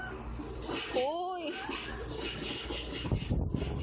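A baby's short vocal squeal about a second in, rising and then falling in pitch, then a few sharp knocks shortly before the end as a plastic food container is handled.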